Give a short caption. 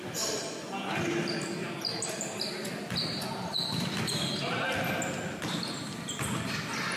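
Basketball bouncing on a hardwood gym floor in play, a run of sharp impacts throughout, echoing in a large gym, with players' voices calling out.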